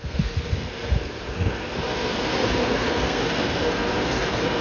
Sound effects > Vehicles
tram approaching medium speed
Tram approaching to pass by on a nearby road, at medium speed. Recorded on a walkway next to the tram track, using the default device microphone of a Samsung Galaxy S20+. TRAM: ForCity Smart Artic X34